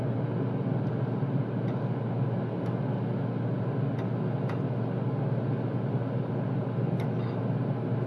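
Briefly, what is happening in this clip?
Steady low drone of commercial kitchen ventilation, with a few faint clicks of a metal fork against a plate.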